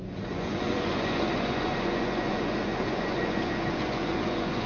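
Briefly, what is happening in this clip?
Passenger train noise: a low hum inside the carriage.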